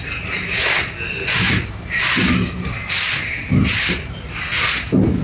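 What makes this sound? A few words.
paint brush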